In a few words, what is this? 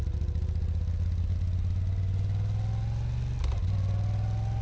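motorcycle engine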